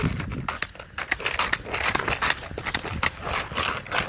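Quad roller skate wheels rolling over rough asphalt: a rapid, irregular clatter of small clicks and crackles.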